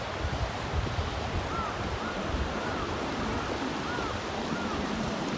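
Steady rush of a shallow mountain stream running over rocks beneath a footbridge.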